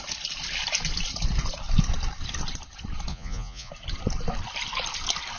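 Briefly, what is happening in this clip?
Fermented grape must, five or six days into fermenting, pouring in a stream from a plastic tub into a bowl, gushing and splashing into the foaming liquid as it is strained off to stop the fermentation.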